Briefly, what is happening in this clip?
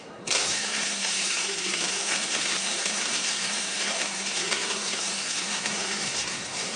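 Hobart Handler 140 wire-feed welder's arc crackling and hissing.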